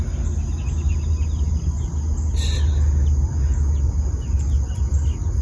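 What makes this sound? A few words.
insects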